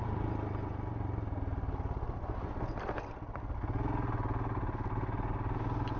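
Royal Enfield Himalayan's single-cylinder engine running steadily as the motorcycle is ridden off-road. About three seconds in, a short clatter sounds and the engine note briefly drops before it steadies again.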